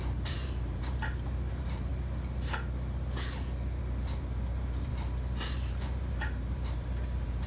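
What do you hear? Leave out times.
Engine-driven equipment on a polymer injection trailer running steadily with a low hum.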